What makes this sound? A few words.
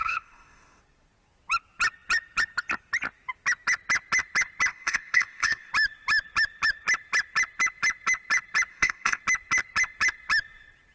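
eagle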